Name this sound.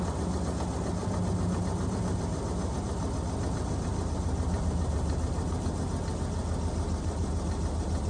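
washing machine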